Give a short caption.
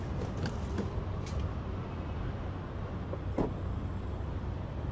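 A car door being handled: faint clicks.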